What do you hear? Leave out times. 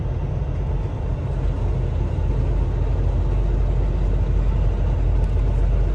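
Cab interior of an International semi truck cruising on the road: steady diesel engine drone with tyre and road rumble.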